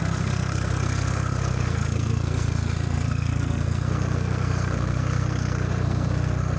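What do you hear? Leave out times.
Farm tractor's diesel engine running steadily under load as it pulls a disc plough through the soil.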